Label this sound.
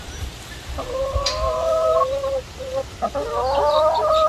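chicken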